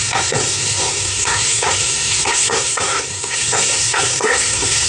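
Chopped ginger and garlic sizzling in hot olive oil, stirred with a spatula that scrapes and taps against the pan every so often.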